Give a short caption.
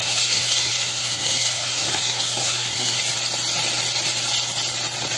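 Onion, garlic, tomato and fried tofu sizzling in oil in a metal pan as they are stir-fried, with a few spatula scrapes and knocks against the pan. A steady low hum runs underneath.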